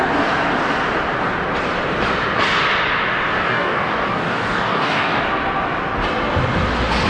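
Ice hockey play on a rink: a steady scraping wash of skates on the ice, with several sharp clacks of sticks and puck and a dull thump near the end.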